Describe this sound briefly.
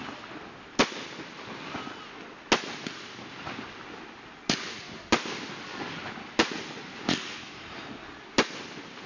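Fireworks display.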